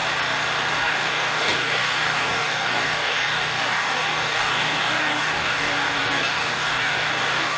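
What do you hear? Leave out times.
Heavy haulage vehicle's diesel engine running steadily as the multi-axle low-loader creeps forward.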